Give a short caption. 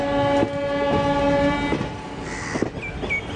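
Indian express train running out of a station, its coach wheels knocking over rail joints and points.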